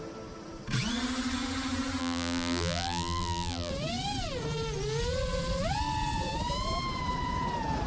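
DJI FPV quadcopter's brushless motors spinning Master Airscrew 5432 propellers. A low, steady hum starts about half a second in. Near two and a half seconds in it climbs into a high, insect-like whine as the drone lifts off, then swings up and down with the throttle before holding and slowly sagging.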